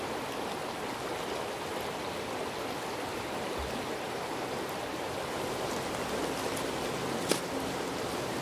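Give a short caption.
Shallow creek water running steadily over a stony, gravelly bed, an even rushing babble.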